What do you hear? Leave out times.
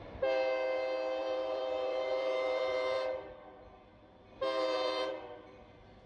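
Freight locomotive air horn sounding several notes at once.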